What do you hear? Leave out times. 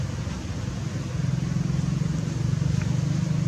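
Steady low rumble of a running motor vehicle engine, holding at an even level throughout.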